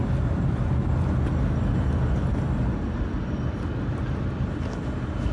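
Steady low rumbling background noise with a few faint scattered clicks.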